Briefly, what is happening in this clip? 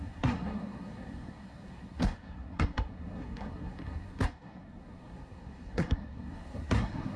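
Aerial fireworks shells bursting.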